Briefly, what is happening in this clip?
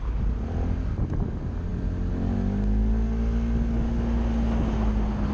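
Honda SH 125i scooter's single-cylinder four-stroke engine pulling away.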